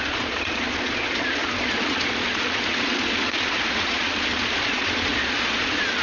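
Forest background hiss with a few short bird calls that fall in pitch, the loudest right at the start and fainter ones later, plus a couple of light clicks.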